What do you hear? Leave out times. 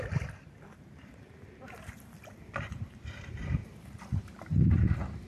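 Single wooden paddle dipping and pulling through calm, shallow lake water beside a hide-covered coracle, in intermittent strokes with small splashes and drips.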